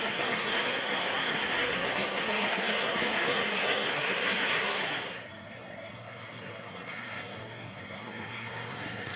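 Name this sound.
freight train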